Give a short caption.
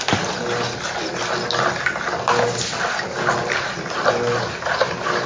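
Plastic spoon stirring a liquid soap mixture of oil, detergent and lye solution in a plastic bowl, with scattered light clicks of the spoon against the bowl.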